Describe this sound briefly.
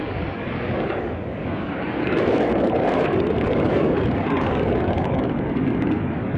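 Jet noise from a Dassault Rafale's twin turbofan engines as the fighter takes off and climbs away.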